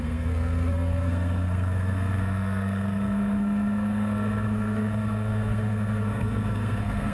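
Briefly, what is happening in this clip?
Motorcycle engine running while riding, heard from a bike-mounted camera with wind and road noise over it. The engine note drops and picks up again a few times as the throttle and gears change, with short dips in loudness.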